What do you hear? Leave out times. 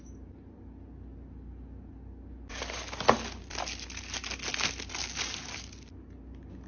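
Small plastic packaging bags crinkling as they are handled and opened, in several irregular bursts.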